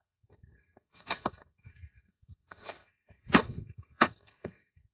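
Snow shovel scooping and scraping snow off stone steps: a run of about six short scrapes and knocks of the blade, the loudest two a little past the middle.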